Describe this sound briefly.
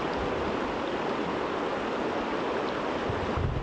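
Fast, shallow river water rushing over riffles, a steady rushing noise.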